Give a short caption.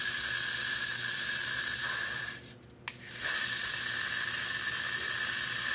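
Aerosol can of Got2b Glued Blasting Freeze hairspray spraying in a long continuous hiss.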